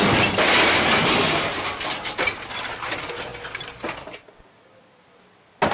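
An offscreen crash: a loud clatter of smashing and breaking with many sharp hits, fading out over about four seconds. About five and a half seconds in, a loose bicycle wheel falls over with a short metallic rattle.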